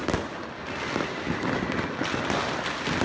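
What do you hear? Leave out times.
Many fireworks and firecrackers going off at once.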